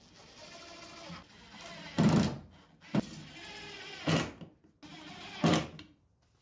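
Makita cordless impact driver driving screws into wood. The motor spins up and each screw ends in a short, loud burst as it seats: three times, about a second and a half apart.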